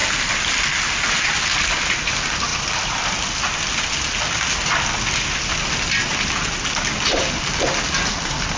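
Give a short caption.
Heavy hail mixed with rain falling on a concrete courtyard and a woven rope charpai: a steady hiss studded with many sharp ticks of hailstones striking.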